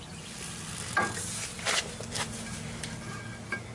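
Steel axle shaft being slid into a GM 10-bolt rear axle tube, knocking against the housing: one sharp ringing clink about a second in, a softer knock soon after, then a few light ticks over a low steady hum.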